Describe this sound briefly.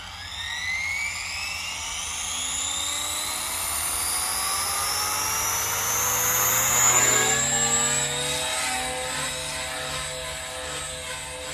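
Micro electric RC helicopter spooling up.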